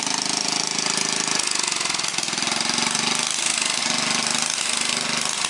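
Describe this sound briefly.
Small air-cooled garden-tractor engine running on the ground, unmounted, with a loud, fast, steady clatter.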